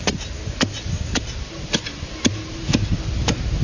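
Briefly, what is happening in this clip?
A metal digging blade chopping and scraping into dry, sandy soil: many quick strikes and grating scrapes.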